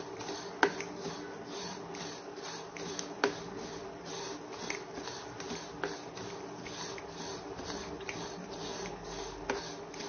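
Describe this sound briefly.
Black sesame seeds being stirred while they dry-roast in a pan.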